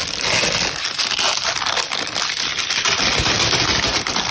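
Thin clear plastic bag crinkling and rustling as it is picked up and handled, a steady run of small crackles that gets busier after about three seconds.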